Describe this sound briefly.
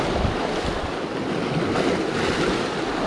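Sea surf washing and breaking over rocks close below, a steady rushing with surges, and wind buffeting the microphone.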